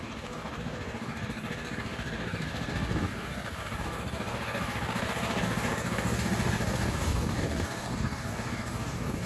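Small diesel engine of a miniature-railway locomotive running as it hauls passenger carriages, getting louder as the engine comes close. There is a single knock about three seconds in.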